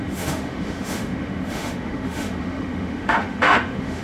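A person slurping thin yakisoba noodles from chopsticks: a series of short sucking slurps, with the two loudest about three seconds in, then chewing.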